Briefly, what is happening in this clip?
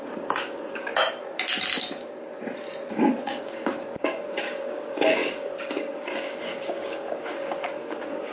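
Metal clinks, scrapes and knocks of hand tools and wheel parts: a flat-head screwdriver prying a mini bike tire's bead off its steel rim, and bolts and parts set down on concrete. The sounds come as scattered single clicks over a faint steady hum.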